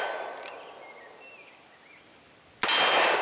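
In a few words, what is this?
revolver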